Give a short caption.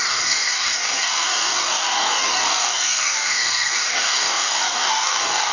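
Corded circular saw running steadily and cutting a series of shallow kerfs across plywood, its whine dipping in pitch and recovering several times as the blade bites into each pass.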